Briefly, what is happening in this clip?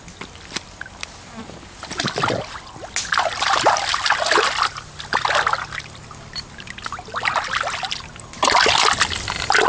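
Stream water splashing and sloshing as a large catfish is rinsed by hand, dipped and swished in the shallows.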